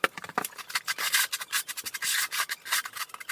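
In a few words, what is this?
hand tool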